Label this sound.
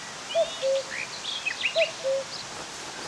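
cuckoo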